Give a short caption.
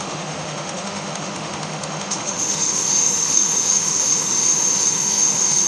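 1942 Giddings & Lewis Model 25 horizontal boring machine running, its boring bar turning in the rear main seal bore of a Ford 302 engine block.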